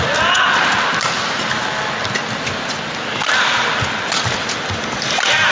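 Badminton racket strings striking a feather shuttlecock during a rally: several sharp cracks, a second or two apart, over a faint hall murmur.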